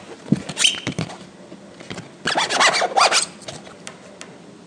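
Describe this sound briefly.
Plastic A4 clear file folders handled and slid against one another: two short spells of rustling and rubbing with small clicks.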